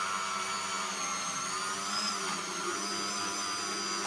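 Countertop blender running, puréeing pumpkin soup with milk: a steady motor whine whose pitch wavers briefly midway as the load shifts. A short click near the end.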